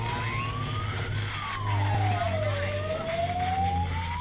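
Fire engine siren wailing in slow sweeps: it rises, falls, then rises again, over the steady low drone of a truck engine, heard from inside the cab.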